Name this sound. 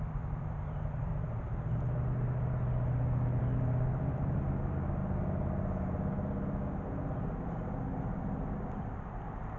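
engine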